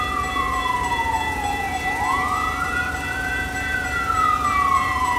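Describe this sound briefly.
Emergency-vehicle siren sounding a slow wail, out of sight.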